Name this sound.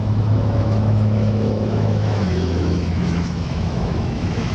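engine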